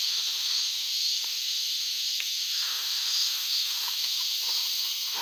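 Steady, high-pitched drone of a summer insect chorus, with faint crunching footsteps on gravel.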